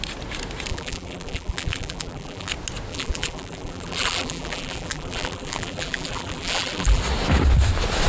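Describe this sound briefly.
Small metal clicks and light scraping as a Lewis auger drill bit is handled and set against a green wooden pole.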